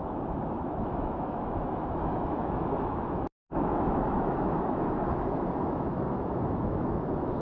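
Muffled, rumbling rush of wind and water on a GoPro's microphone while surfing, broken by a brief total dropout a little past three seconds in. A brighter hiss of surf comes in near the end.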